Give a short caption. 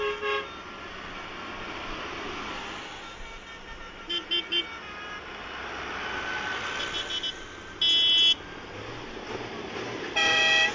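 A procession of tractors driving past, engines running, with their horns tooting again and again in short pitched blasts.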